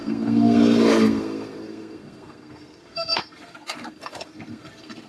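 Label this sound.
vehicle engine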